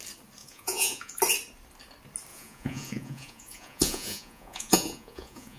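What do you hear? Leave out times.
Eating with the fingers from a plate: fingers scooping and pressing rice against the plate, giving scattered sharp clicks and taps, about six in all.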